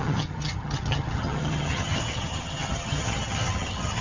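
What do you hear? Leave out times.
A few coin clicks at a coin-op car wash pay station.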